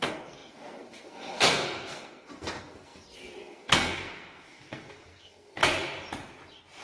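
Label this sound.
sliding window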